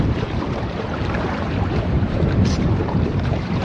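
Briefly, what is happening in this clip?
Wind buffeting the microphone over the wash of water.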